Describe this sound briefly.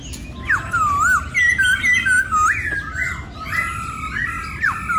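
Caged laughingthrush singing.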